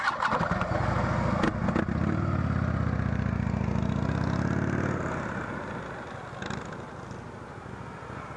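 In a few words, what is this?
motorcycle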